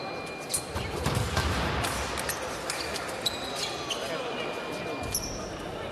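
Sports shoes squeaking and footsteps thudding on a sports-hall floor as fencers walk the piste: a few short high squeaks spread through, with heavier thuds in the first couple of seconds, all echoing in a large hall.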